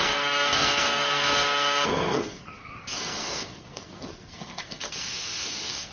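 Pneumatic spray gun hissing as it sprays a coating onto a wooden chair. One steady spray lasts about two and a half seconds, then come two shorter bursts with pauses between them and a brief puff near the end.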